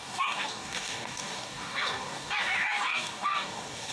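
Belgian Shepherd puppy giving a run of short, high-pitched yelps and whines, several in a row, clustered most thickly about two and a half to three and a half seconds in.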